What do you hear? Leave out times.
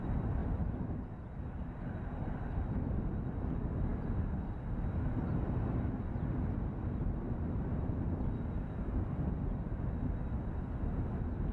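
Kawasaki T-4 jet trainers' turbofan engines running as the jets taxi: a loud, steady noise with a thin high whine. Strong wind buffets the microphone.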